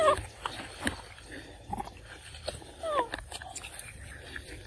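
Young macaque giving two short high calls, the first falling in pitch right at the start and the second about three seconds in, over soft clicking and smacking of monkeys biting and chewing mango.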